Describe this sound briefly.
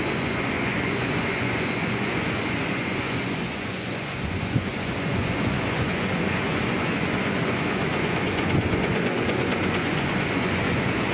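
Machinery of a running snack-chip production line: motors, conveyors and oven blowers making a steady, even factory noise with a thin high-pitched whine held throughout.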